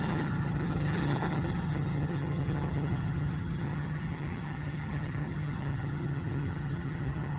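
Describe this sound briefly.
Jet engines of a Southwest Boeing 737 at takeoff thrust: a loud, steady jet roar heaviest in the low end, as the airliner rolls, lifts off and climbs.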